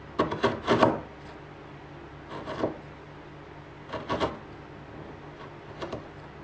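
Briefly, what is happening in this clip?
Narrow bench chisel pushed by hand, paring and scraping wood out of a small square mortise in oak. About ten short, scratchy cuts come at irregular intervals.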